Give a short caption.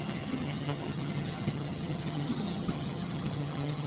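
OO-gauge Bachmann EFE Rail J94 model saddle-tank locomotive running past with a train of model coaches: a steady rumbling whir of its motor and wheels on the rails.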